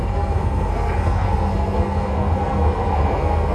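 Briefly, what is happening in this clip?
Inside a Palembang LRT electric train under way: steady running noise of wheels on rail with a constant low hum.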